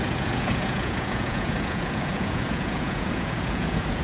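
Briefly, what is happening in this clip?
Outdoor street traffic noise, a steady rumble of passing vehicles.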